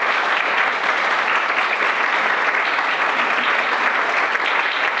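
Audience applauding, a steady, sustained round of clapping from a room full of people.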